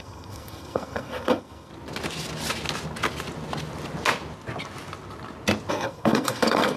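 Sharp knocks and taps of objects handled on an office desk: a few single ones, then a quick cluster of clattering near the end. The sound cuts off abruptly to dead silence.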